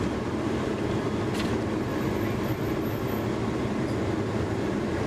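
Steady engine and road rumble of a vehicle rolling slowly onto a truck scale, heard from inside the cab.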